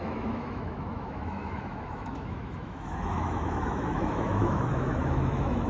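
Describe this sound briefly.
Outdoor road traffic noise, cars going by.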